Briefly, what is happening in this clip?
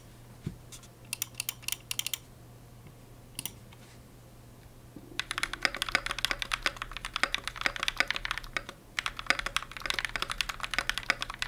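Typing on a KBDfans KBD67 MK II custom mechanical keyboard with lubed Durock POM linear switches, an FR4 plate and GMK keycaps. A few isolated clicks come first.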